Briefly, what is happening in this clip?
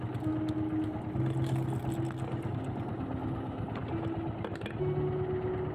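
Small boat's engine running steadily at trolling speed, a continuous low rumble.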